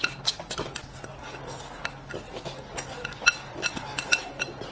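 Chopsticks clicking and scraping against a ceramic bowl, with several sharp, ringing clinks in the second half, mixed with close-up mouth sounds of eating straight from the bowl's rim.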